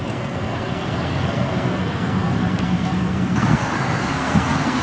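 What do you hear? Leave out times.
Busy parking-lot traffic noise: car engines running and vehicles moving through the lot.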